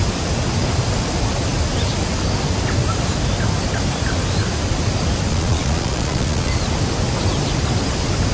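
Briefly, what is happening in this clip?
Waterfall pouring into a pool: a steady rush of falling water, with faint bird chirps here and there.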